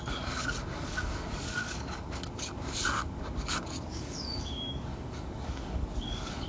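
Felt-tip Sharpie marker rubbing across paper in several short strokes while wavy lines are drawn. A bird chirps a few times faintly from about the middle on.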